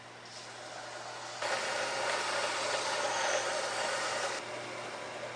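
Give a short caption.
Benchtop belt sander running, with a small wooden bandsaw insert pressed against the belt.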